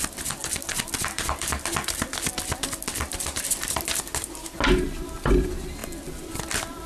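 Tarot cards being shuffled by hand: a fast run of crisp papery card clicks, then three louder knocks in the second half as the deck is handled on the table.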